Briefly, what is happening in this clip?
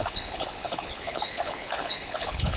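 Outdoor ambience.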